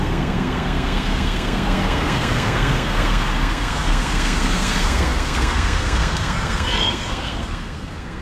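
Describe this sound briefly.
Heavy rain pouring onto a street and pavement: a steady, loud hiss with a low rumble underneath.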